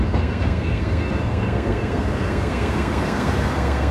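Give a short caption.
Freight train of dirt-hauling gondola cars rolling through a grade crossing: a steady low rumble that swells and fades a few times, with a thin steady high tone above it.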